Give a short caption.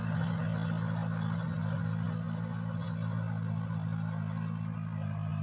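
Kubota tractor's diesel engine running steadily under load while driving a rear rotavator through the paddy soil.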